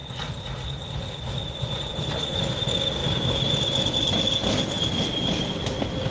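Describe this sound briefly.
Passenger train of coaches rolling past on jointed track: a low rumble that builds as it passes, wheels clicking over the rail joints, and a thin high wheel squeal that slowly falls in pitch.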